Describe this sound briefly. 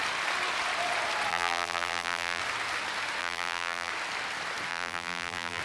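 Concert-hall audience applauding.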